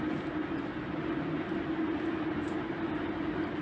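Steady background hum with a hiss, unchanging throughout, like an appliance or fan running.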